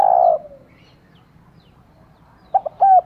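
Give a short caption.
Female spotted dove cooing.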